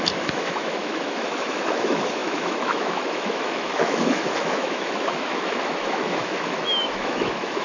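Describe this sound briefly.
River water flowing steadily, a constant rushing noise, with a few faint short high chirps scattered through it.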